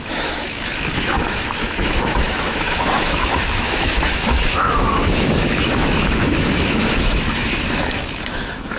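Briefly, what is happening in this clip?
Mountain bike ridden over crunchy singletrack: the tyres rolling and crunching on the trail surface, with the chain and bike clattering in frequent small knocks over bumps.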